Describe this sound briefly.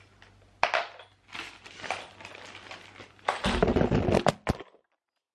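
A clear plastic bag of metal sofa-assembly screws and fittings crinkling and clinking as it is opened and handled.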